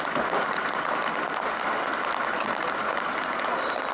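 Outdoor work noise: irregular light taps and rustling of a plastic tarp being handled over a wooden crate, over a steady background hiss.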